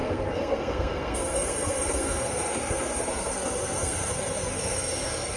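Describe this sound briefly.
ChME3 six-axle diesel shunting locomotive running light and moving away along the track: its diesel engine running steadily with the rumble of its wheels on the rails.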